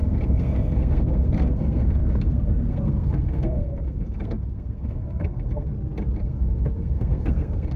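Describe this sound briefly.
Small electric vehicle's drive motor whining while travelling along a rough unpaved path.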